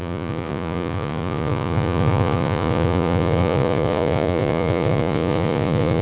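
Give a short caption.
A vehicle passing by.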